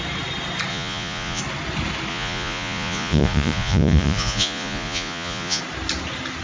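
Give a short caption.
Eating at a table: scattered light clicks of chopsticks against plates and bowls, with chewing.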